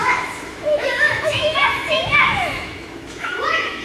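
A young child speaking lines on stage in several short phrases, the pitch rising and falling.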